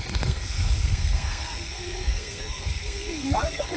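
Low, uneven rumble of wind on the microphone, strongest in the first second and a half, with a brief click near the start and faint distant voices toward the end.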